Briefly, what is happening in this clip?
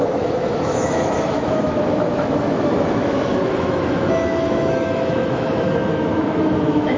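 Singapore MRT electric train running on elevated track as it comes into the station, with a steady rumble of wheels on rail and a motor whine in several tones that falls slowly in pitch as the train slows.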